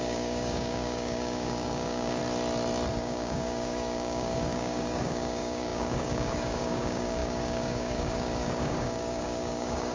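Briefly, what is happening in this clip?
BikeBerry 49cc four-stroke motorized bicycle engine running under way at a steady, unchanging speed.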